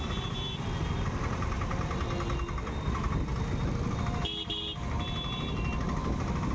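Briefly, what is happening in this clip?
Busy street traffic: motorcycle and other vehicle engines running, with short horn toots several times.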